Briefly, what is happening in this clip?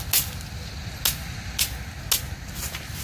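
Machete chopping through grass and weeds.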